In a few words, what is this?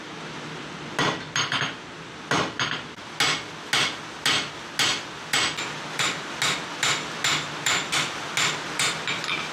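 forging hammer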